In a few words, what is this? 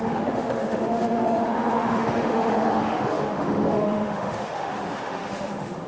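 held tone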